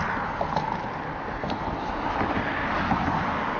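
Steady rumble of road traffic passing close by, with a few faint clicks.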